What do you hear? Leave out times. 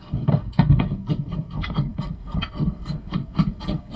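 Hands working a cellular modem-router and its paddle antennas on a wooden countertop: a few loud rubbing scrapes and a quick run of small clicks and knocks as the antennas are worked off.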